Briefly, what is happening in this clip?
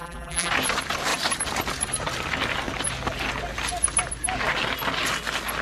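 Mountain bike descending a rough dirt trail, heard from a camera on the bike.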